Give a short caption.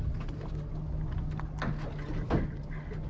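Boat engine running at a steady idle.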